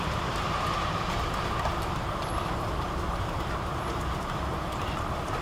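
Steady outdoor ambience of a city during a snowfall: an even hiss over a low rumble, with a few faint ticks.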